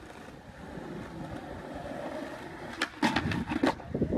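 Skateboard wheels rolling on concrete, then about three seconds in a quick run of sharp wooden clacks as the board is popped and lands.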